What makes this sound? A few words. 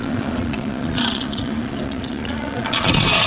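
cordless ratchet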